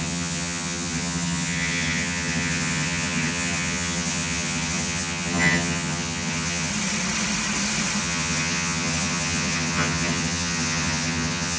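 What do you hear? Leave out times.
BR Standard Class 9F 2-10-0 steam locomotive 92203 Black Prince coming slowly closer and passing at walking pace, a steady hiss of steam growing louder as it nears.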